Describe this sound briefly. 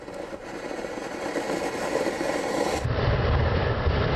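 Flower-pot firecracker (ground fountain) burning with a loud, steady hiss as it sprays sparks onto a padlock.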